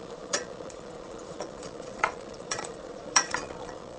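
A black plastic spoon stirring chicken wings in water in a stainless steel pot, knocking against the pot several times at irregular intervals, over a steady low hum.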